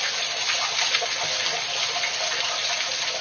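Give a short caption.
Oil sizzling and crackling under a stuffed bread toast frying on a hot tawa, a steady hiss that eases off slightly after the toast goes in.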